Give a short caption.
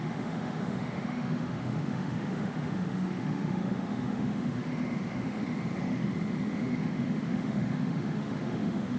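Steady machine rumble with a hiss, heard from inside a stainless steel pipe.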